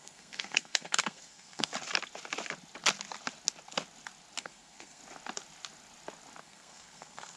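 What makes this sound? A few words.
food pouch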